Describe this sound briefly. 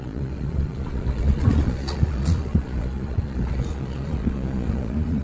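Cabin noise of a route bus on the move: a steady low engine and road rumble.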